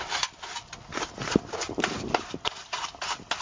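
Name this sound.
scrub brush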